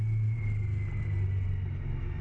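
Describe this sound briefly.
Motorcycle engine heard from on the bike as it rides, its revs falling and rising several times.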